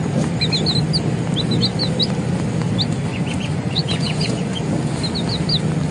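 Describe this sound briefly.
A group of baby chicks peeping: many short, high, falling peeps, one after another throughout, over a steady low hum.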